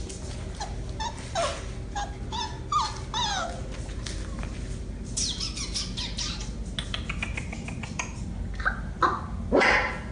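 Five-week-old Entlebucher puppies whimpering and yipping: a string of short cries that fall in pitch, with one much louder bark or yelp about nine and a half seconds in.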